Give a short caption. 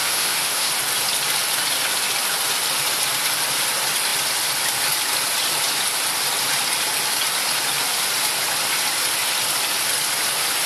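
Saltwater reef aquarium's circulating water rushing and splashing steadily, a constant hiss that is heaviest in the high end.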